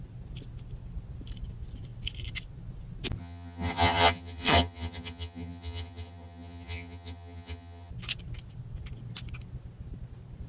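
Hot Wheels blister-card packaging being handled and opened: scattered light clicks and scrapes, a longer rustling scrape about three and a half seconds in, then one sharp snap just after it.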